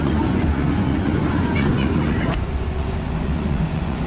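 Murmur of a crowd in a busy paved city square, with faint voices over a steady rumble. About two and a half seconds in, a sharp click ends it and a quieter, steady low hum takes over, the room sound of an indoor car park.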